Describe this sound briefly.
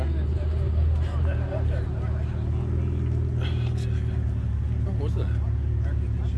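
A car engine running close by at low speed.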